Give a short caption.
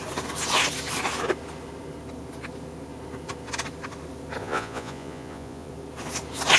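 Pages of a thick paper album booklet being turned by hand.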